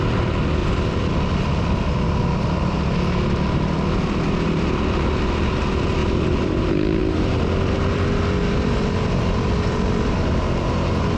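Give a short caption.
On-board sound of a dirt bike under way: the engine runs steadily, its pitch rising and falling a little with the throttle, over a constant rush of wind and tyre noise.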